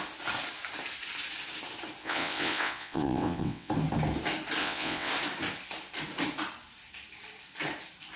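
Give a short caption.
Wooden spoon stirring and scraping in a frying pan of sesame seeds frying in oil, with many quick knocks against the pan.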